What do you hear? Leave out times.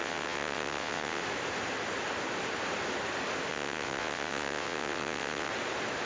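Shallow river rushing over a riffle.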